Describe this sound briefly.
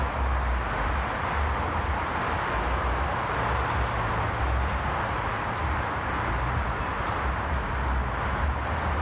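Steady highway traffic noise: a continuous rush of passing cars and trucks with a low rumble underneath.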